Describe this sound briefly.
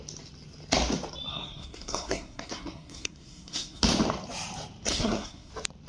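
Cardboard delivery box being opened by hand: tape peeled off and flaps pulled apart.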